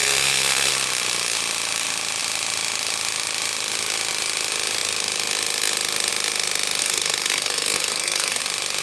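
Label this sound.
model engine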